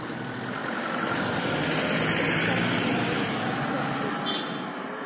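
A motor vehicle driving past on the road, its engine and tyre noise swelling to a peak in the middle and fading away, with a brief high beep about four and a half seconds in.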